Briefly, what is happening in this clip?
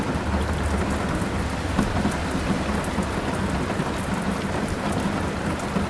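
Steady rain falling.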